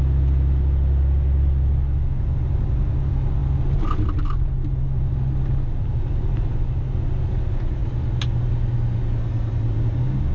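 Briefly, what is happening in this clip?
Western Star dump truck's diesel engine running as the truck drives, heard from inside the cab: a loud low drone whose pitch shifts a few times.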